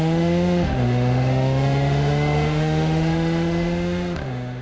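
Mercedes-Benz W177 A250's turbocharged four-cylinder engine through an Fi valved catback exhaust, accelerating: the exhaust note climbs slowly, dropping in pitch at an upshift about a second in and again after about four seconds, then fades away.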